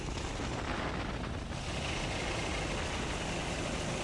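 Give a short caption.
Racing kart engine running hard at speed, heard from the driver's seat, its pitch rising and falling as the throttle opens and closes, with wind buffeting the microphone.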